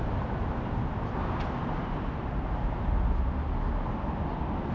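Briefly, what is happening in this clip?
City street traffic.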